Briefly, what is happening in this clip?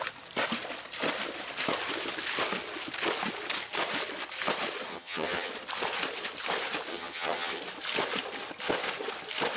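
Muddy water being bailed with a plastic bucket.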